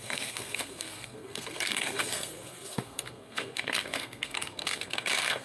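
Plastic packaging crinkling as it is handled: bubble wrap being pulled aside and a hard disk's foil anti-static bag. It comes as irregular clusters of sharp crackles with short pauses between them.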